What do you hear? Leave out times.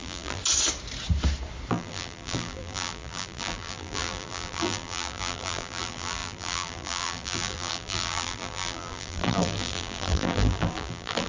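A foam pad rubbed and dabbed on a painted canvas: a run of short scrubbing strokes.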